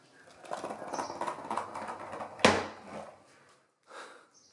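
Skateboard wheels rolling across a ceramic tile floor, a rumbling clatter over a couple of seconds, with one sharp knock about two and a half seconds in that is the loudest sound.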